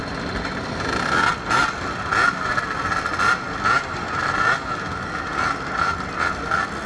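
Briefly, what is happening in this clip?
Many small two-stroke pedal mopeds running together.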